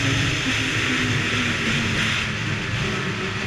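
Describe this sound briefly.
Snowmobile engine running under throttle.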